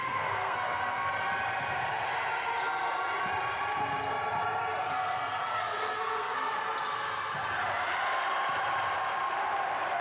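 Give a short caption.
Basketball being dribbled on a hardwood court during live play, with voices calling out on and around the court.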